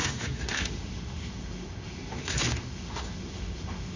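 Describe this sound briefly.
Aluminium foil crinkling in short bursts as a hand handles food wrapped in foil and set in a foil pan.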